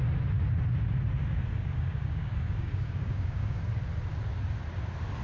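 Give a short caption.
Gulfstream G650 business jet's twin Rolls-Royce BR725 turbofans at takeoff power, a loud roar as it lifts off.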